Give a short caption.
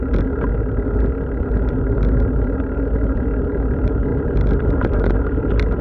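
Bicycle on the move: a steady rolling rumble and drone.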